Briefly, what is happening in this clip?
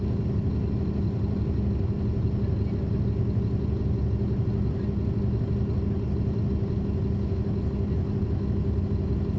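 Caterpillar C13 diesel engine of a NABI 40-foot transit bus, heard from the rear seats inside the bus, running steadily with a low rumble under a steady hum.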